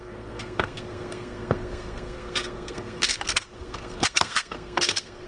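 Antique hand-operated candy chopper's metal blades clacking down through a rope of hard candy, a string of sharp clacks with candy pieces snapping off, over a steady hum.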